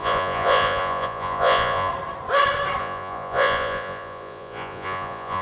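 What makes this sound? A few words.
dog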